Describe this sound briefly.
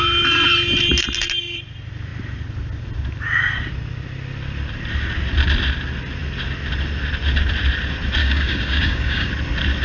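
Motorcycle riding with heavy wind rumble on the microphone.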